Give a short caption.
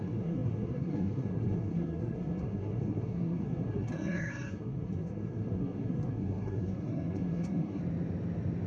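Steady airliner cabin noise during the descent to landing: jet engine and airflow noise heard from a window seat.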